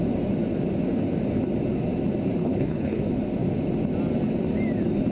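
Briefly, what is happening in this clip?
Steady, loud drone of engine and airflow heard inside a small aircraft's cockpit in flight.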